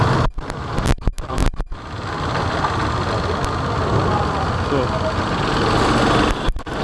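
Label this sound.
vehicle engine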